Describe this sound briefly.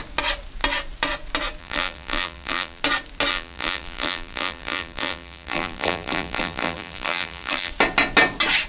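Metal spatula chopping and scraping eggs in butter on a hot flat-top griddle: quick sharp clacks of the blade on the steel plate over the sizzle of the frying eggs.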